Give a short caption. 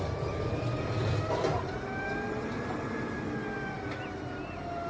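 Automated side-loader garbage truck working its lifting arm: the diesel engine runs under load with a steady rumble, and a wavering hydraulic whine sounds as the arm lifts a wheeled trash cart, tips it into the hopper and lowers it again.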